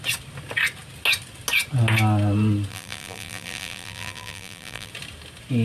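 Metal utensil scraping and clinking against a cooking pan, four quick clicks in the first two seconds, as fried mashed sardines are scooped out. A man's voice gives two short, flat hums, one about two seconds in and one near the end.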